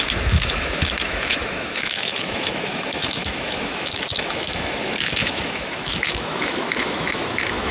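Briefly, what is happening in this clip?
Hand spice grinder being twisted over the meat.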